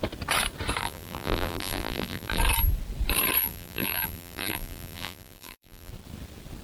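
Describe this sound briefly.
Handling sounds at a campfire.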